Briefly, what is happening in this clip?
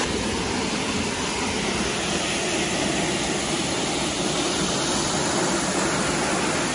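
Steady rushing of a tall waterfall, Catarata del Toro, plunging into its pool.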